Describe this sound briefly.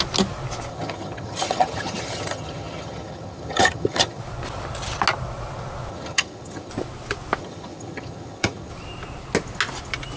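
Camping gear being packed and handled.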